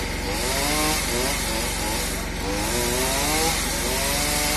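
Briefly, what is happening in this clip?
Chainsaw revving up and down through several cuts.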